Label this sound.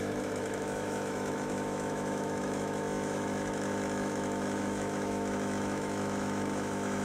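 espresso machine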